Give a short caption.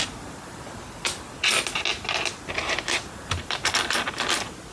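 Plastic Lego bricks clicking and clattering against each other as loose pieces are handled and sorted, in quick irregular clusters of sharp ticks.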